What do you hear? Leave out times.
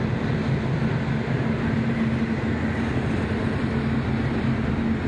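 A train rolling past: a steady, continuous rumble with a steady low drone running under it.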